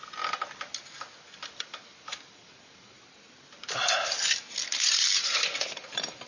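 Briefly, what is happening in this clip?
Hand tool striking and scraping rubble stone, chipping out a wall pocket for a floor joist.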